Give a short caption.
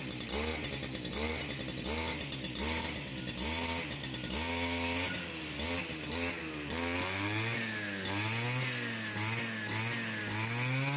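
Stihl FS230 brush cutter's two-stroke engine running.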